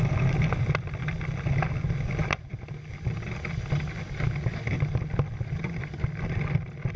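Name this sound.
sailboat wind noise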